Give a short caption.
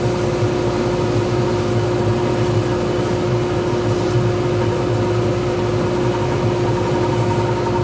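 Wood lathe running at a constant speed with a pen blank spinning on the mandrel, a steady machine hum with a few held tones and no change in speed.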